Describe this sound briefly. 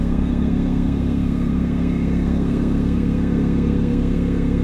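Generator running at a steady idle, an even engine hum that does not change.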